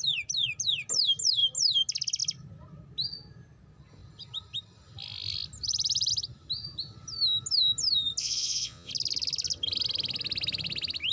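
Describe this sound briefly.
Young domestic canary singing in fast twittering 'ngeriwik' phrases.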